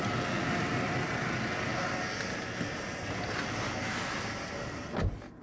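Ford Everest's electric power-seat motor running steadily as the driver's seat is adjusted, then a single sharp knock near the end.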